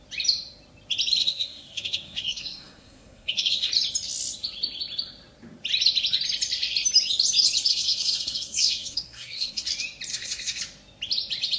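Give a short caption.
European goldfinch of the Balkan form (Carduelis carduelis balcanica) singing.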